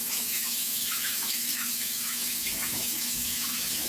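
Kitchen tap running steadily into a sink while hands are washed under it.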